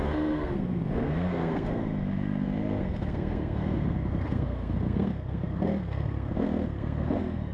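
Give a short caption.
Dirt bike engine heard close up from the racing bike itself, revving up and falling back again and again under throttle and gear changes.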